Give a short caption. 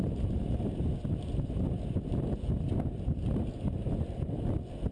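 Wind buffeting a GoPro's microphone on a fixed-gear bicycle at race speed: a loud, low, uneven rumble that keeps rising and falling.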